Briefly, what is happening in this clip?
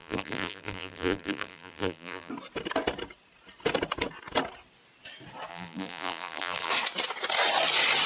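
Protective plastic film being peeled off keyboard keys.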